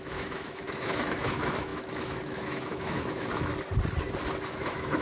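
Thin tissue paper rustling and crinkling as it is pressed and tucked into a small cardboard gift box, over a faint steady hum.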